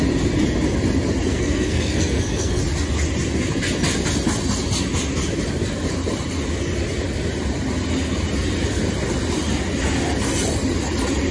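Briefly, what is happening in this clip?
CSX freight train's cars rolling past: a steady heavy rumble of steel wheels on rail.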